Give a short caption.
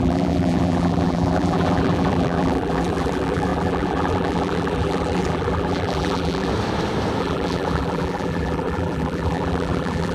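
Small waves washing on the shore and wind on the microphone.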